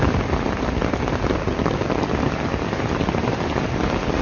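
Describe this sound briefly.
Steady rain falling on a paved street and the ground around it: a constant, even hiss with scattered drops.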